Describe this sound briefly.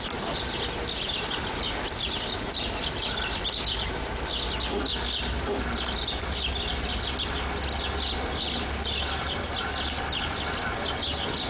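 A dense, continuous chorus of small birds chirping, many short high chirps overlapping.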